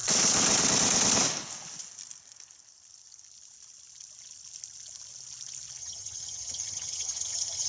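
SKS Paratrooper rifle (7.62×39) bump-fired in one rapid burst of shots lasting just over a second, starting about half a second in. Afterwards, water pouring and trickling out of the bullet holes in a 55-gallon drum of water, growing slowly louder.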